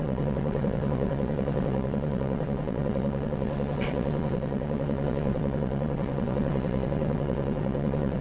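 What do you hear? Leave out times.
Isuzu 2PG-LV290N3 city bus running steadily, a low, even hum with no change in pitch, with a few faint clicks.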